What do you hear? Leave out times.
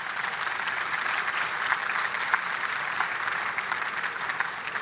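Audience applauding.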